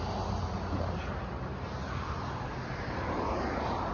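Steady motor-vehicle traffic rumble from the street, a little louder near the end.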